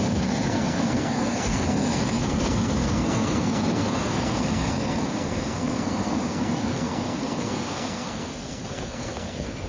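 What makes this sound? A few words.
waves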